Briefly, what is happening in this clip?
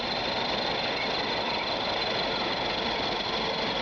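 Diesel engine of a crawler bulldozer running steadily under load.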